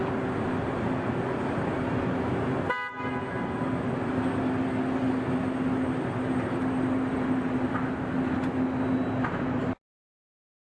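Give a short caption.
Car assembly plant floor ambience.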